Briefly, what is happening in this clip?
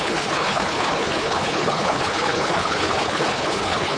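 Small rocky brook spilling over stones in a little cascade: a faint, steady rush and babble of running water.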